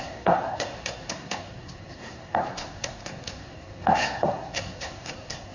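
Kitchen knife chopping green chillies on a plastic cutting board: a series of sharp knocks of the blade on the board, a few loud strikes among quicker light taps.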